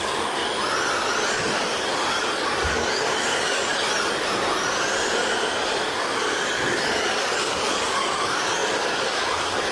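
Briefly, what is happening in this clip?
Several 1/10-scale RC race trucks' motors whining together, the pitch rising and falling over and over as they speed down the straights and slow for the turns.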